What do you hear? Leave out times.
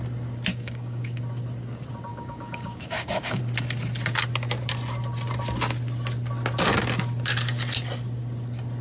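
Paper and card stock being handled and cut: bursts of rustling and scraping.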